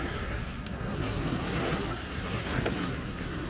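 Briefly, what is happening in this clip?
Sea waves washing onto the beach in a steady wash, with wind buffeting the microphone.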